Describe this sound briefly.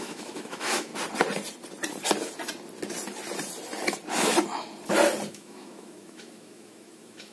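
A cardboard box being opened by hand: irregular rustling, scraping and tapping of the cardboard flaps and packaging.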